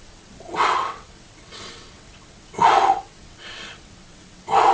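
A man breathing hard while pressing dumbbells overhead, with a forceful exhale about every two seconds and a fainter inhale between each.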